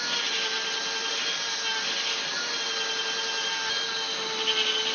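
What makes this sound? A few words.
angle grinder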